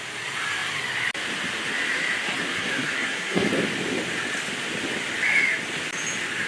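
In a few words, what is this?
bird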